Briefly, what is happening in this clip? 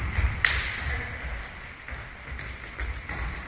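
An indoor football is kicked on a sports-hall floor.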